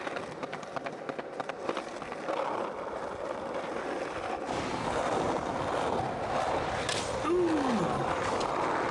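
Skateboard wheels rolling on pavement with scattered clicks of the board, a sharp crack of the board about three quarters of the way in, followed by a short tone sliding down in pitch.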